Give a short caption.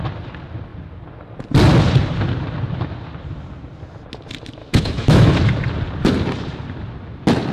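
Aerial firework shells bursting in a fireworks display.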